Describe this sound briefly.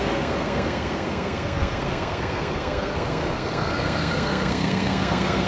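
Steady roar of road traffic mixed with a distant Airbus A330 airliner's jet engines on the runway.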